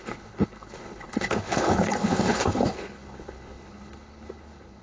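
A few sharp knocks close together, with a rustle between them, from about one and a half to three seconds in.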